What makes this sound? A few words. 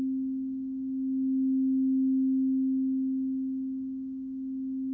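singing bowl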